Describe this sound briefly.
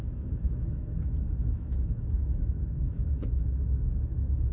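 Steady low rumble of a car driving, heard from inside the cabin: engine and road noise.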